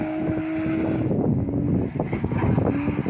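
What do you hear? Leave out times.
Drift cars' engines revving hard, their pitch swinging up and down again and again as the cars slide sideways through the corners with the rear tyres spinning.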